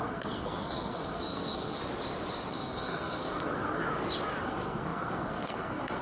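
Outdoor background noise with faint bird chirps and a higher, steadier call in the middle. There is one sharp click about half a second in and two more, the loudest sounds here, near the end.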